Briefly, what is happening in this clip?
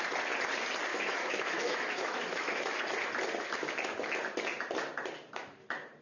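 Audience applauding, many hands clapping.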